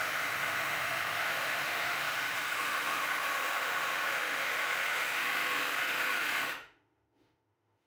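Cordless drill-driver running steadily under load in wood, driving a long screw through the crossbar into the bench leg, then stopping abruptly about six and a half seconds in.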